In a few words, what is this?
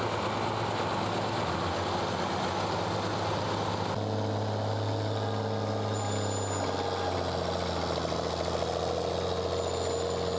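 tractor engine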